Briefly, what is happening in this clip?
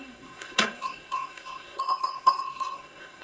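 A small metal bell on a goat clinks in quick, irregular strokes as the goats and kids jostle about.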